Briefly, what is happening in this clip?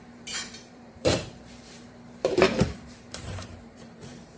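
Kitchen clatter of a cooking pot and utensils: a series of separate knocks and clinks.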